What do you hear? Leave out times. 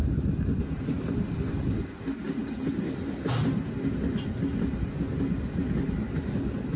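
Moving passenger train running steadily.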